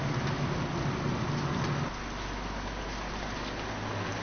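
Hotteok frying in oil on a griddle, a steady sizzle over a low hum; the low hum changes abruptly about two seconds in.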